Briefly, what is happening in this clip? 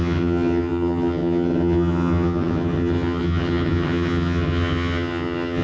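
Gas Gas EX250F four-stroke single-cylinder dirt bike engine, heard up close from the moving bike, ridden hard with the revs rising and falling through throttle and gear changes.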